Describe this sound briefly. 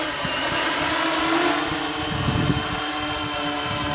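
Quadcopter's four electric motors and propellers humming steadily while it hovers under altitude hold, the pitch wavering slightly as the flight controller trims motor speeds.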